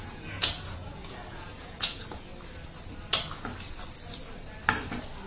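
Close-up eating sounds of luchi and egg curry: a sharp smacking click from mouth and food about every second or so.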